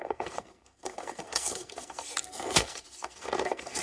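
Cardboard trading-card collection box being pried open by hand: paperboard scraping and rustling in uneven patches as the box is pulled apart, with one sharp knock a little under three seconds in.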